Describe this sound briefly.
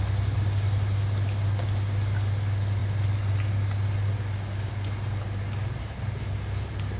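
Pork adobo simmering in a wok, a faint crackling sizzle of bubbling liquid, over a steady low hum.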